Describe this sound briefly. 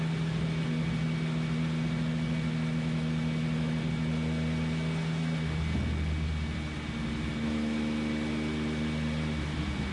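Remapped Yamaha MT-09 inline-three engine running steadily in sixth gear on a chassis dynamometer, its speed limiter removed.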